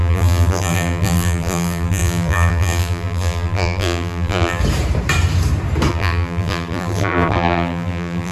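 Kitchen prep clatter: scattered knife taps on wooden cutting boards and clinks of stainless steel bowls and plates, with a louder clatter of knocks near the end.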